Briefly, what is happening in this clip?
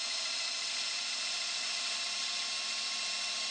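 Power drill spinning a Forstner bit, boring a shallow counterbore into a wooden cabinet face frame.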